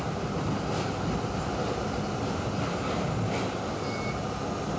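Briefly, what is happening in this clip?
R32 subway train running through a tunnel, heard from inside the car: a loud, steady rumble of wheels on rail and running gear.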